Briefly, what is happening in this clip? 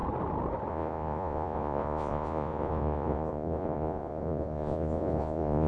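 Steady rush of tyre and road noise from a car driving along a paved road, with wind buffeting the microphone.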